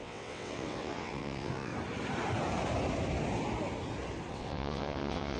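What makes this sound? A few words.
ocean waves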